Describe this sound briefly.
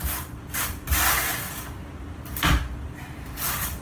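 Wet tile saw cutting tile.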